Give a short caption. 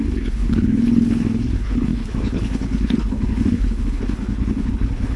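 Adventure motorcycle engine running steadily at trail speed, its pitch rising and falling a little, with occasional knocks and rattles from the bike over rough ground.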